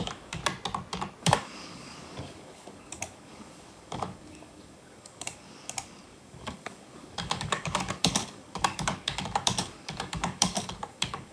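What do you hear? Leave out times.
Typing on a computer keyboard.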